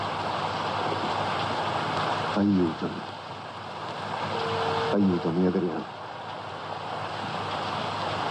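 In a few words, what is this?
thunderstorm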